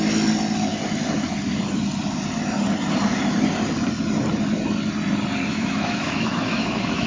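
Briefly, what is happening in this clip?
Steady low rumble of street traffic and running car engines.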